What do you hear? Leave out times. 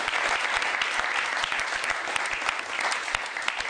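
A roomful of people applauding.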